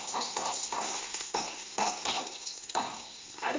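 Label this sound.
frying food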